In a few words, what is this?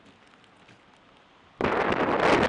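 wind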